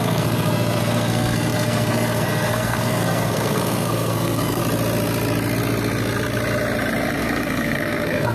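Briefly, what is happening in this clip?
A road roller's engine running steadily as the steel-drum roller compacts loose gravel chippings, a constant low hum.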